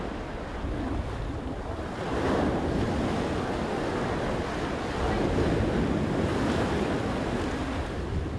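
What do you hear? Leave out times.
Ocean surf breaking and washing up the beach, with wind buffeting the microphone as a low rumble.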